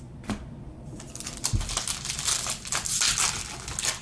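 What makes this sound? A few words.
card wrapper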